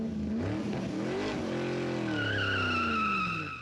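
Car engine revving, its pitch climbing to a peak about one and a half seconds in and then falling away, with a tyre squeal joining a little past halfway; both stop abruptly at the end.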